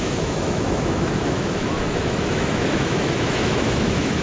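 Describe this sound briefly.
Ocean waves washing onto a beach.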